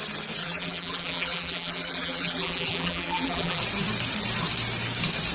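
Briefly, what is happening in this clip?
Cut steak sizzling steadily in hot juices.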